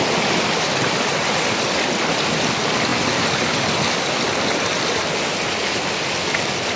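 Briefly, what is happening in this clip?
Fast-flowing river water rushing over rocks in a shallow cascade, close to the microphone: a steady, even rush.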